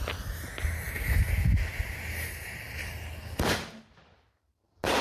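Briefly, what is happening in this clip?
A mini canister firework shell fired from its fiberglass tube. A torch lighter's jet hisses as it lights the fuse.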